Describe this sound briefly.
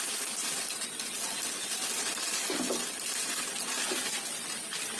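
Scattered light metallic clicks and rattles from handling a spinning rod and reel, over a faint steady hiss.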